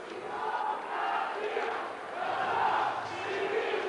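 A large street crowd chanting and shouting in swelling waves of voices, growing louder in the second half.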